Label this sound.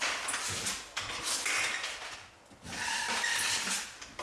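trowel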